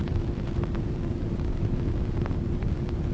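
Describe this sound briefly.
Surface noise of an old film soundtrack.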